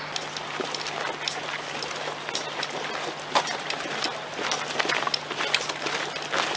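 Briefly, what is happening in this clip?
Footsteps and the rattle and knock of carried kit as a file of soldiers moves quickly on foot over dirt, the camera jostled among them.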